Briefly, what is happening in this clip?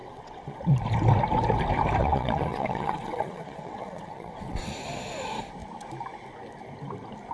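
Scuba regulator breathing heard underwater.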